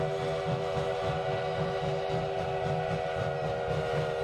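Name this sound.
steam whistle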